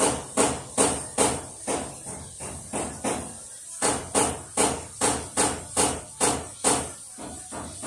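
A regular series of sharp knocks, like hammer blows, about two and a half a second, with a short break a little before halfway and softer knocks near the end.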